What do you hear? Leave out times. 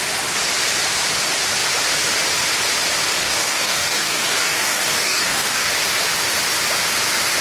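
Waterfall spilling down a rock face into a pool: a steady rush of falling water.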